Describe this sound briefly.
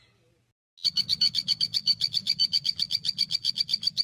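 Animal calls: four short calls in quick succession, each rising and falling in pitch.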